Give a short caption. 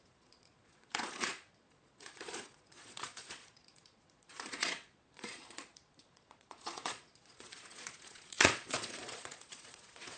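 Plastic wrap crinkling and styrofoam boards rubbing and crunching in irregular bursts as a plastic-wrapped package is pried out from between two styrofoam sheets.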